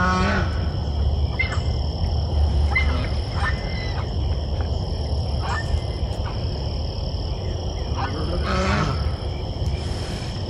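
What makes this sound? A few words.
goose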